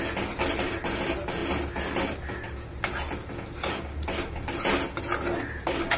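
Spatula scraping and stirring thick, reducing milk round a metal kadhai, a steady run of scrapes against the pan: the milk is being cooked down into khoa, stirred constantly to keep it from sticking and burning.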